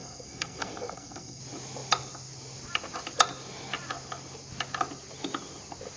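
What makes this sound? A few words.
spanner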